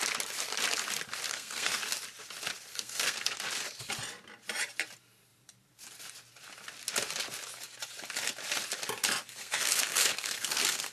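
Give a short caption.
Packaging being opened by hand: paper or plastic wrapping crinkling and rustling.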